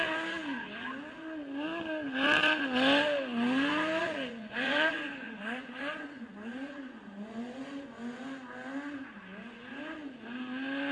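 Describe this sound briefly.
Lamborghini Gallardo's V10 revving up and down over and over as the car drifts in circles on loose gravel, with tyres scrabbling and spraying gravel.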